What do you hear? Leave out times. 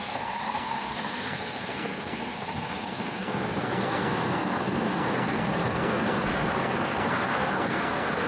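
Gauge 1 live-steam model of an LSWR Adams Radial tank locomotive running along the track: a steady hissing rush with the running noise of its wheels on the rails.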